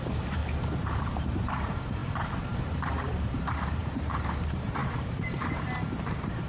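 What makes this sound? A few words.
horse hooves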